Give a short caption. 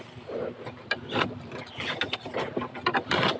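Dry bamboo and leaf litter crackling and snapping in irregular knocks and rustles.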